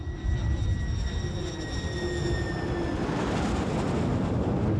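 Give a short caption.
Lockheed U-2's jet engine passing low overhead on its landing approach.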